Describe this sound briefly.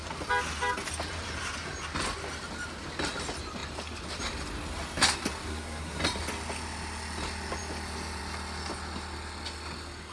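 Steam-hauled passenger train rolling past: the wheels click over rail joints under a steady low rumble, with a few short whistle toots.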